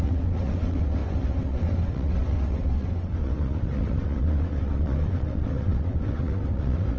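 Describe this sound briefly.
Steam rack locomotive of the Snowdon Mountain Railway pushing its carriage uphill, heard from inside the carriage: a loud, steady low rumble of the engine and running gear.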